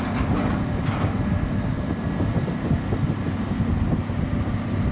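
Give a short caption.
Grab dredger's crane engine and winches running with a steady low rumble.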